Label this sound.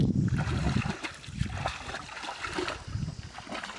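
water splashing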